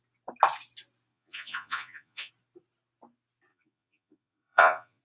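Canned diced tomatoes sliding out of the can and splashing into a pot of broth in a few short, wet plops, the loudest about four and a half seconds in.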